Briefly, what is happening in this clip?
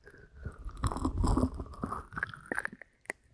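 A hand rubbing and pressing directly over an ear-shaped ASMR microphone, as if massaging medicine into the ear: a close, muffled rubbing with a deep rumble and crackle.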